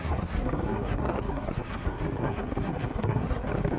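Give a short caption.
Wind buffeting the microphone of a moving motorcycle, a steady rush over the drone of its engine and tyres on the road.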